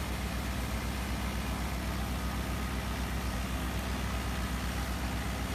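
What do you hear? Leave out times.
New Holland Dabung 85 tractor's 85 hp four-cylinder diesel engine running steadily under load, driving a PTO-powered wheat straw chopper.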